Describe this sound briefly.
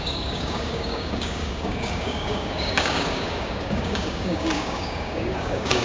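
Badminton play on an indoor court in a large, echoing sports hall: rackets striking the shuttlecock in sharp clicks, and sneakers squeaking on the court floor in many short, high squeals, over indistinct chatter from the surrounding courts.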